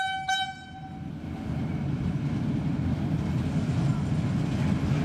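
Bathara Kresna diesel railbus: the end of a steady horn blast, broken by a short gap and fading out about half a second in. Then the low rumble of the railbus and its wheels on the rails grows steadily louder as it approaches.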